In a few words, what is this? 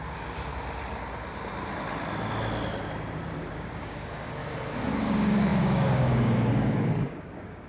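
vintage vehicles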